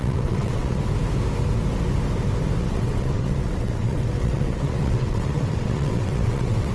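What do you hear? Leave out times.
Helicopter cabin noise in flight: the rotor and engine make a loud, steady low drone, with a faint steady whine above it.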